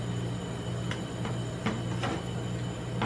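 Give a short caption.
Steel spatulas chopping and scraping a partly frozen ice cream mixture on a stainless steel cold plate, with sharp metal-on-metal taps of the blades against the plate.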